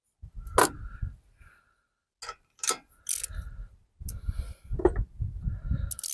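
Ratchet and spark plug socket removing the old spark plug from a Craftsman riding mower's engine: scattered sharp metallic clicks and knocks of the tools, with short low rumbles of handling noise that grow louder and denser near the end.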